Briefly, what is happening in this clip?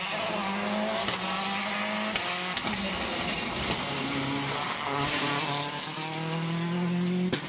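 Citroën C4 WRC rally car's turbocharged 2.0-litre four-cylinder engine revving hard as the car passes at speed, its pitch climbing and dropping again and again. Several sharp cracks cut through the engine note.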